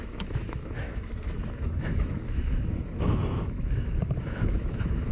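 Wind buffeting an action camera's microphone on a mountain bike descending a dirt trail, with the tyres rolling over dirt and scattered sharp clicks and knocks from the bike rattling over bumps. The rush swells briefly about three seconds in.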